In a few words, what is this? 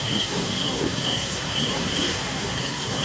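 insect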